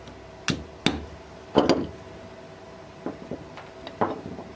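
Irregular sharp metallic knocks and clinks from old steel clamp parts being handled and knocked apart on a wooden slab, about eight in all, the loudest cluster about two seconds in, over a faint steady hum.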